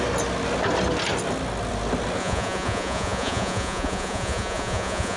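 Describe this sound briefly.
Old Caterpillar hydraulic excavator's diesel engine running steadily as it digs, its hum rising and falling with the hydraulic load. A few sharp metallic knocks from the bucket and boom.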